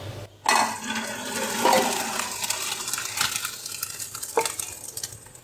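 Boiled rice and its cooking water poured from a pot into a perforated metal colander: a sudden splash about half a second in, then the water draining through the holes and fading away, with a light knock near the end.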